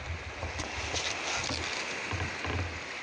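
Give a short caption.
Sea water lapping and sloshing around a small wooden outrigger boat.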